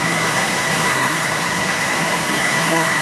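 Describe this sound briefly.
Southwest Trak CNC bed mill running with a steady machine hum and whine as its cross-slide axis is driven under power.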